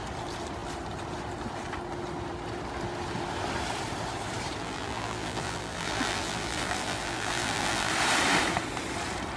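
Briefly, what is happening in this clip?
Leafy branches rustling as goats browse through a heap of them, over steady wind noise on the microphone.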